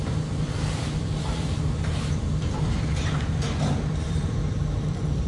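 An engine running steadily with a constant low hum, with a few faint knocks and clatters of ride parts being handled.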